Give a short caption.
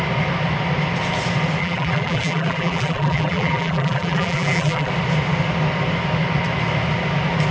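Steady low background hum with a faint high whine running throughout.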